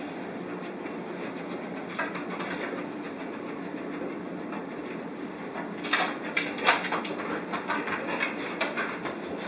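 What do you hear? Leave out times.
A dog's nails clicking on a vinyl kitchen floor as it moves about searching.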